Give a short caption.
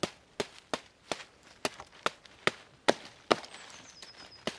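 A small hatchet striking a wooden stick over and over.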